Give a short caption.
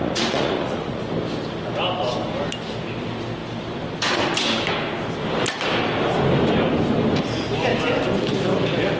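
Compound bows being shot.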